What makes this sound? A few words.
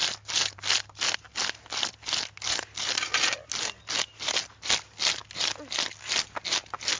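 fish scaler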